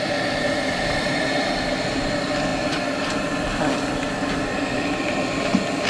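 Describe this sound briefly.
Battery-powered power tool running.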